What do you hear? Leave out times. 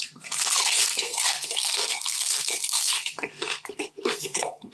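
Close-miked chewing and loud crunching of crispy deep-fried chicharon bulaklak (pork mesentery).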